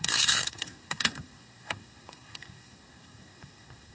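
Paper-crafting handling sounds: a short rustle of cardstock, then a few light, separate clicks and taps as a snowman panel is pressed onto a folded cardstock card base.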